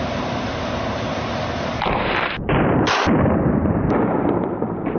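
Shotgun blast: loud, sharp bangs about two and three seconds in that die away over steady background noise.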